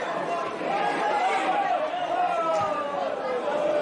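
Many overlapping voices chattering and calling out at once, with no words clear, at a steady level.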